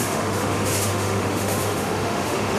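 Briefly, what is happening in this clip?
E926 East i Shinkansen inspection train rolling past along a station platform: a steady rumble of wheels and running gear under a low hum.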